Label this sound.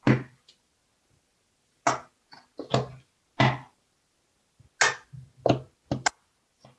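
paint bottle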